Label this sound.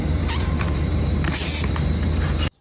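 marmoset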